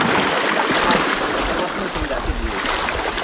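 Small sea waves washing and splashing over shoreline rocks: a steady rushing wash.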